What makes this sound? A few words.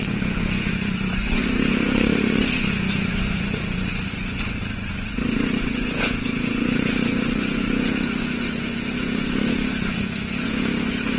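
train horn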